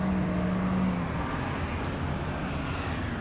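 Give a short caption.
Car engines revving, their pitch rising and falling again and again, over a steady rush of traffic noise.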